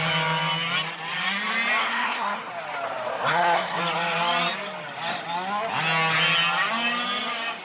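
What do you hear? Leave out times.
Several 1:5-scale RC cars' small two-stroke petrol engines revving, their pitch rising and falling as they accelerate and ease off around the track, several engines overlapping.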